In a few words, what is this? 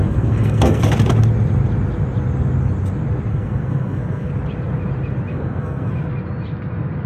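plastic bag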